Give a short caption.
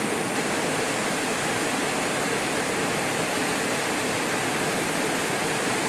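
Waterfall pouring into a pool: a steady, unchanging rush of water.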